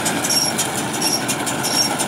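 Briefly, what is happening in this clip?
Tractor engine running faintly while it drives a tractor-mounted Gomadhi round straw baler gathering a row of paddy straw.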